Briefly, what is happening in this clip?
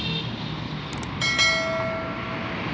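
Street traffic.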